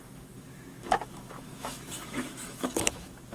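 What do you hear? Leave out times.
Handling noise of a camera being moved and set down: scattered light knocks, clicks and rustles over faint room noise.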